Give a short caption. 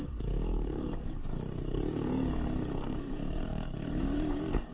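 Yamaha YZ250X two-stroke single-cylinder dirt-bike engine under load on trail, its pitch rising and falling over and over as the throttle is worked on and off.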